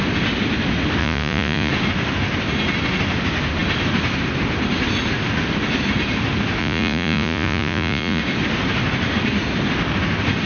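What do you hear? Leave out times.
Freight cars of a passing train rolling by, a steady, unbroken noise with no horn.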